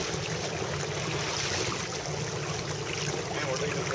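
Water rushing along the hull of a Melges 24 sailboat under sail, a steady wash, with wind on the microphone.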